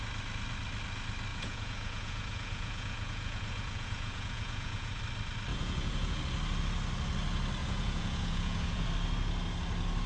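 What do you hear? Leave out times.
Compact tractor's diesel engine running as it carries a heavy log on its front forks.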